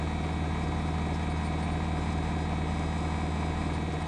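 Steady low hum with a faint hiss over it, unchanging throughout: the background noise of the narration microphone.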